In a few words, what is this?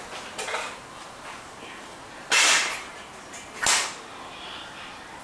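bang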